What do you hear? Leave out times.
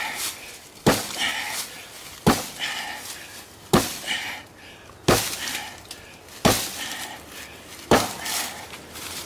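An axe chopping into a dead tree trunk.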